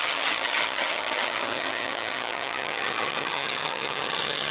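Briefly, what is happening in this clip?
Jet noise from a formation of BAE Hawk T1 jets with Rolls-Royce Turbomeca Adour turbofans passing at a distance: a steady, even rush.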